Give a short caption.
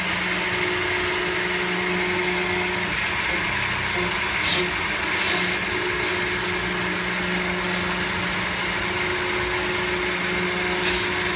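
CNC mill end mill cutting an aluminium block under flood coolant: a steady spindle hum and cutting noise with the hiss and spatter of coolant and chips.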